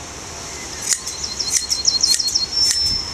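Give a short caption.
Hand blade shears snipping through a Shetland sheep's fleece.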